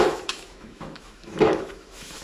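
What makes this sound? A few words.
flaring tool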